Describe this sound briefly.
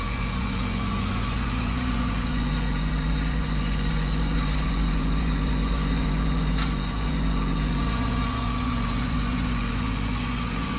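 Kubota B2601 compact tractor's three-cylinder diesel engine running.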